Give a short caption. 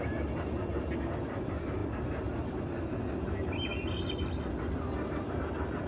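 Large-scale model steam locomotive chuffing in a fast, even rhythm.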